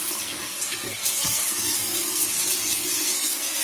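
Bathroom sink faucet running warm water steadily into the basin while it is splashed onto a face by hand.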